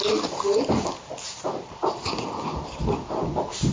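A person chewing food close to the microphone, with irregular soft mouth noises and clicks.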